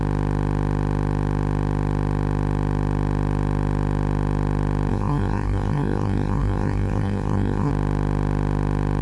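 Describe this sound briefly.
A steady, unchanging hum made of several low pitches at once, holding the same level throughout, with no rise, fall or break.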